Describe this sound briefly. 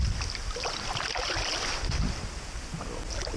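Low rumble of wind on the microphone with light water sounds around a small boat, and a few soft knocks.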